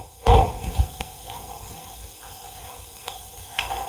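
Chalk tapping sharply on a blackboard two or three times in the first second as a word is finished off with a dot, then near quiet with a couple of faint ticks near the end.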